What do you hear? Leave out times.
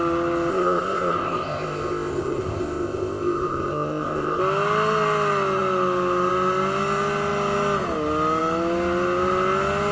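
Snowmobile engine running under way.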